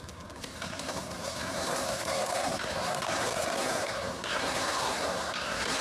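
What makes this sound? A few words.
skateboard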